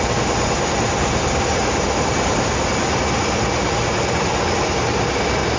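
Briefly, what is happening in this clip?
Diaper production line machinery running: a loud, steady mechanical din with a few thin, steady whines on top.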